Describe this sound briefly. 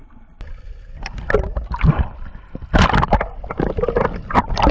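Underwater sound on a night spearfishing dive.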